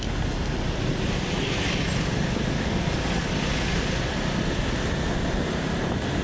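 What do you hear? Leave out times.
Steady rumble of riding a motorcycle through city traffic: the bike's engine running under wind and road noise.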